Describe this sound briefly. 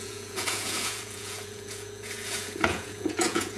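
Clatter of kitchenware being handled at a gas stove.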